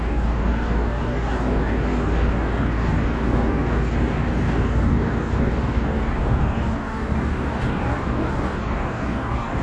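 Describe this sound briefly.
Steady low rumble of city road traffic, with a faint engine hum in it.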